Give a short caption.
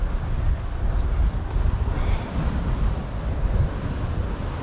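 Ocean surf washing and surging, louder in a couple of swells, with wind buffeting the microphone.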